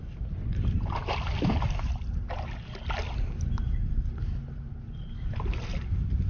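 Water sloshing and splashing around a small fishing boat, with a low wind rumble on the microphone. A few short rushing splashes come at uneven intervals.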